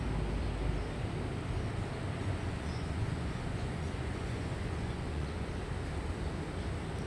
Soundscapes > Urban
ambiance with distant traffic jogging track 01
A recording of the ambiance on the jogging track area of Diponegoro University. Recorded relatively deep into the park, sounds of nature, wind, running water, and distant vehicles can be heard.
distant, urban, soundscapes, vehicles, park, track, jogging